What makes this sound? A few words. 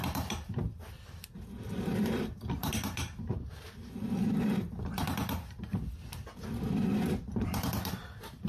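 pipe threader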